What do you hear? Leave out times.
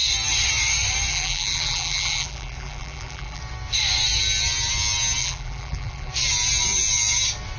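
Electric pet nail grinder running in three bursts, a high-pitched whir, as it files a dog's nails.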